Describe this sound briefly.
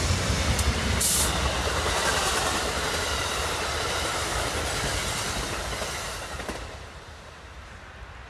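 An Amtrak passenger train rushing past at speed, its low rumble and wheel noise fading as it goes.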